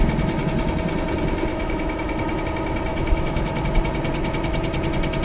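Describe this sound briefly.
Mini lathe taking a facing cut across the cast epoxy face of an electromagnet: a steady motor whine under a fast, even ticking from the cutting tool. The ticking is the tool chattering because the surface is uneven.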